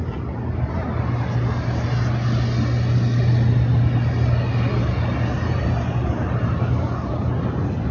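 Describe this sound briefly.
Urban road traffic heard from above the street.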